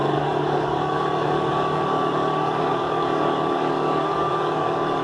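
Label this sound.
leaf blower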